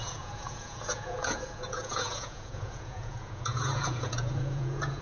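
Metal ladle stirring mutton pieces in a metal pot, scraping and now and then knocking sharply against the sides. The meat sizzles in ghee as the last water cooks off and the ghee separates.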